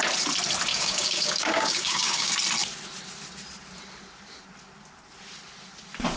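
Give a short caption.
Water from a tap running into a small washbasin and splashing over the disassembled Bosch PSS 250 AE sander housing held under it, with a couple of knocks of the part against the basin.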